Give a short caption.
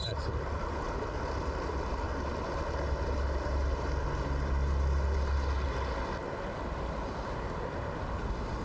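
Small stream rushing steadily over rocks.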